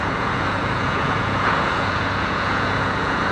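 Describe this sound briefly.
Truck-mounted mobile crane's engine running steadily with a low hum.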